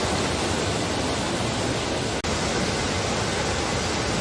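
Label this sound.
waterfall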